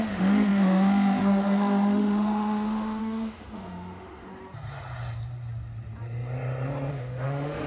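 Rally car engine held at high revs, a steady note that drops about three and a half seconds in as the car pulls away and fades. Near the end a second rally car's engine rises as it approaches.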